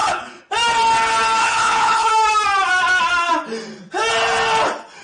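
A person's voice letting out long, drawn-out wails: one trails off just after the start, a long one of about three seconds sags in pitch at its end, and a shorter one follows near the end.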